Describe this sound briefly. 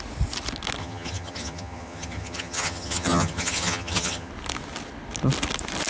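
Clear plastic packaging crinkling and tearing as hands pull it open.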